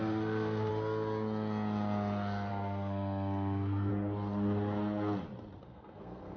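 ZG 62 cc two-stroke gas engine of a large-scale radio-controlled Pitts Special model plane running at high power in flight, its pitch wavering slightly. A little before the end the engine sound falls away abruptly to a much lower level.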